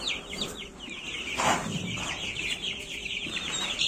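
A crowd of young white broiler chicks peeping without pause, a dense run of short, high, falling peeps. A soft thump comes about one and a half seconds in.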